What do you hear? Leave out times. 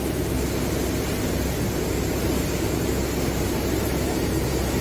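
A boat's engine running steadily with a low drone, heard from on board the moving boat.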